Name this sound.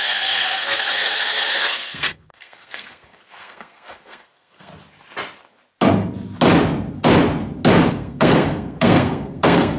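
hammer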